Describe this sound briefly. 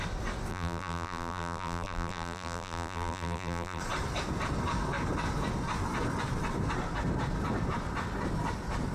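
Heritage steam train on the move: the locomotive's steam exhaust beats and hiss with the carriage wheels clattering over the rail joints, heard from an open carriage window, the engine working on the uphill run north.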